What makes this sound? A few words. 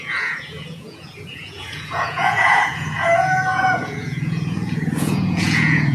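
rooster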